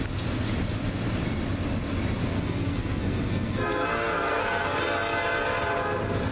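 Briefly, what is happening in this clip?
Nathan P5 five-chime air horn on the lead Norfolk Southern GE Dash 9-40CW locomotive sounding for a grade crossing.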